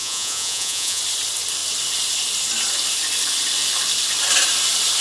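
Beef frying in a wok under a glass lid: a steady, muffled sizzling hiss that slowly grows louder.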